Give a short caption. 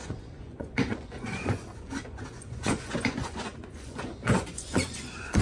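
Irregular knocks and plastic clacks as the Yamaha Banshee's plastic bodywork is pushed and knocked into place.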